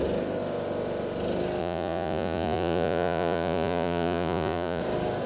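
Small engine of an open off-road buggy running steadily as it drives along a dirt track, its pitch drifting slightly up and down.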